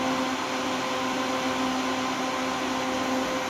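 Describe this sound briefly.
Vortice Punto exhaust fan running steadily at full speed: an even rush of moving air with a constant low motor hum and a few fainter higher tones above it.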